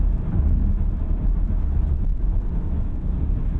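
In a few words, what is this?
car interior noise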